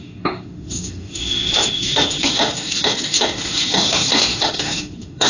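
Steel spoon whisking thinned curd in a stainless steel bowl, clinking and scraping against the sides at about three or four strokes a second, starting about a second in, with a louder clatter near the end.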